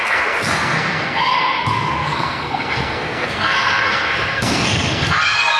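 Volleyball being served and struck in a large sports hall: several dull thumps of hand on ball, the heaviest about four and a half seconds in. They sit over steady crowd noise with voices calling out.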